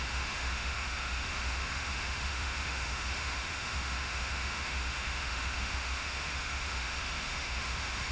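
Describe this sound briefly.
Airbus AS350 helicopter in flight: its single turboshaft engine's steady whine over low rotor noise, loud and unbroken.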